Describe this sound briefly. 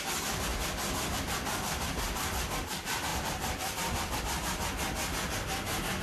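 Steam train running on the rails behind a 1927 SACM 0-4-0 tank locomotive, a continuous rumble and rattle.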